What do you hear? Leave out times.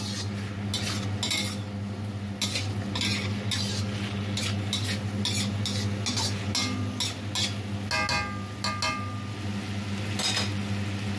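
Metal spatula stir-frying chicken and vegetables in a stainless steel wok.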